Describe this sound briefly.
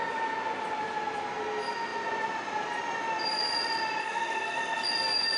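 NSB Type 72 electric multiple unit pulling into an underground station and braking to a stop. A set of whines falls slowly in pitch as the train slows.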